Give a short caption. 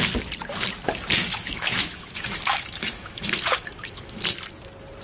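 Water sloshing and splashing in a plastic garbage can as a heavy 12-inch fireworks water shell is plunked in and bobs, rolling as it rights itself.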